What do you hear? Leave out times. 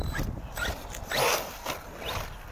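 Arrma Granite electric RC monster truck being driven on asphalt, its motor whine rising and falling with the throttle. Tyres run over the road, and there are a few sharp knocks as it tips and tumbles.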